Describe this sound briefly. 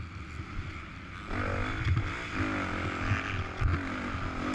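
Motocross bike's engine at race pace, revving up and dropping off again and again as the rider accelerates, shifts and backs off, with sharp knocks scattered through it as the bike hits bumps. Heard close up from the rider's own onboard camera.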